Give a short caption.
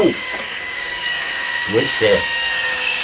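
Cordless drill driving a screw through a rubber mat into wood.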